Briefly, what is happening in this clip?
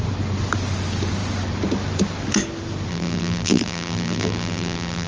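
Locking pliers working a steel hose clamp on a lawn mower's handle bar, giving about six sharp metal clicks and taps.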